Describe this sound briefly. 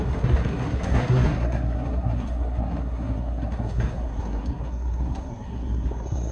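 City bus in motion, heard from inside at the front.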